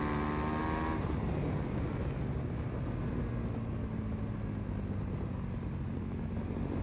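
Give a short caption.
KTM 1290 Super Duke R's V-twin engine under hard riding, heard from the rider's position: its pitch climbs under throttle several times.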